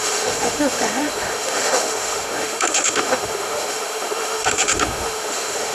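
Insect trilling faintly: two short, rapid buzzing trills of clicks, each about half a second long, a couple of seconds apart.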